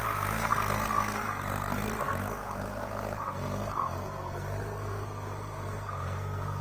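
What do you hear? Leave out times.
Kubota M7508 tractor's turbocharged four-cylinder diesel working under load as it pulls a disc plow through the soil: a steady engine note with the turbo whistling above it, the whistle sliding gradually lower in pitch.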